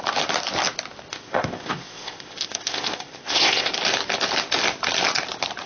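Clear plastic packaging bag crinkling and crackling as it is handled and a small keyboard is slid out of it. It comes in bursts, with a brief lull about one and a half seconds in and the densest, loudest crinkling in the last few seconds.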